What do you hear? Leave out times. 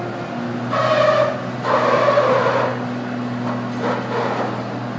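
Plasser & Theurer track-renewal train's machinery running steadily with a low drone while its gantry crane works along the sleeper wagons.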